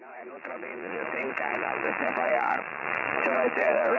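A voice received over single-sideband shortwave radio on the 20-metre amateur band, the audio cut off sharply above about 3 kHz by the receiver's narrow passband. It fades in from silence over the first second.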